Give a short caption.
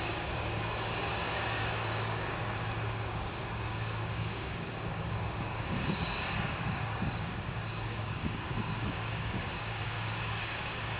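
Jet engines of a Boeing 747-400F freighter running steadily with a low hum and a faint high whine, slowly fading.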